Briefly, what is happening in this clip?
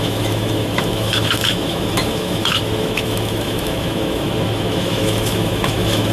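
Burger patties sizzling on a flat-top griddle, with sharp clicks and scrapes of a metal spatula against the griddle plate scattered through.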